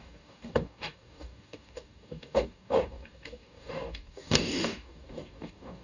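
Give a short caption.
Scattered clicks and taps of plastic Lego pieces being handled and pressed together.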